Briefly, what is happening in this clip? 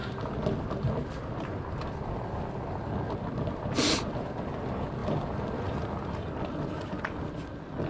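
Electric off-road Segway rolling over rough alley tarmac: a steady rumble of tyres and ride noise.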